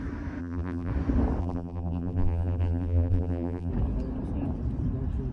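Street ambience: steady road-traffic rumble with people talking nearby.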